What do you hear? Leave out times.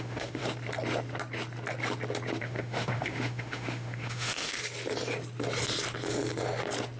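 Biting into a raw red apple and chewing it, with a dense, irregular run of wet crunches and crackles over a faint steady low hum.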